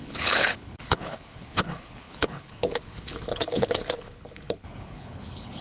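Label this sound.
scraping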